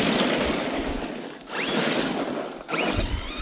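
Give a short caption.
Arrma Outcast 4S RC truck's brushless electric motor whining up in pitch under hard throttle while its tyres spray gravel in a loud hiss. The hiss fades as it lets off.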